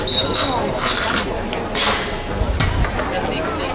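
Spectators' voices and calls at an outdoor soccer game, with a short, steady, high whistle blast near the start and a sharp thud a little before the end.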